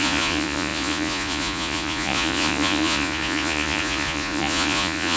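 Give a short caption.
Large toolchanger 3D printer printing at high speed: stepper motors whir and buzz in a fast, jittery flicker as the print head darts back and forth, over a steady hum.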